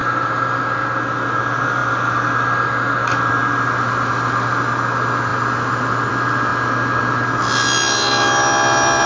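Table saw running, its blade spinning freely with a steady whine. About seven and a half seconds in, the blade starts cutting a panel groove into a plywood drawer piece pushed along the fence, and the sound gets louder with a higher ringing tone.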